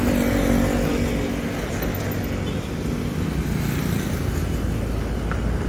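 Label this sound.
vehicle engine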